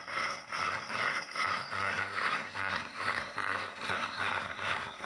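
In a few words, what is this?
milling machine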